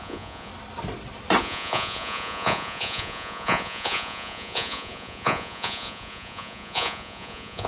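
Spatula knocking and scraping against a frying pan in sharp, irregular taps, about one or two a second, starting about a second in, while bottle gourd is sautéed in butter over a low sizzle.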